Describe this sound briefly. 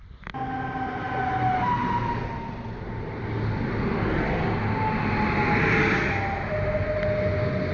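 Two coupled PESA Dart electric multiple units passing close by.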